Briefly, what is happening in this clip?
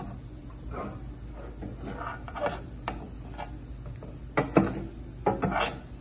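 A spatula scraping and knocking against a stainless-steel frying pan as diced chicken, onion and vegetables are stir-fried, in irregular clusters of sharp clacks. The food sizzles quietly underneath.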